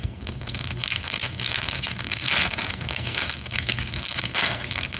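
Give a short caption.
Trading card pack wrappers being torn open and crinkled, in two long bouts of crackling, with quieter handling of cards in between.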